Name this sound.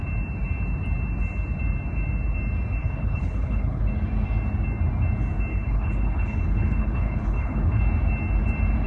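crossing bell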